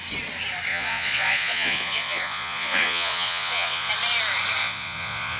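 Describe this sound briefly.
Shortwave radio loudspeaker playing a talk broadcast on 12160 kHz in the 25-metre band, received through a Degen 31MS active loop antenna: a man's voice, faint and hard to make out under a steady hiss of static.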